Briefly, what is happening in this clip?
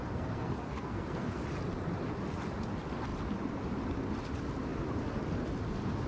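Fast-flowing river rushing over rocks and rapids.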